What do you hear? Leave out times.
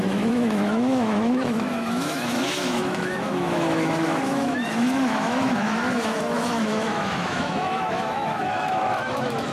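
Several touring cars racing on a dirt autocross track, their engines revving up and down in pitch as they accelerate and lift through the corners.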